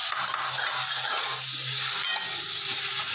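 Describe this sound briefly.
Raw wild pork sizzling in hot oil in a stainless-steel wok as it is tipped in and stirred, with a metal spatula scraping against the pan a few times.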